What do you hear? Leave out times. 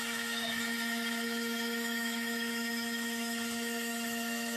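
CNC router spindle (a trim router) running steadily with a quarter-inch upcut bit cutting a shallow pass through MDF, a steady whine with several held tones.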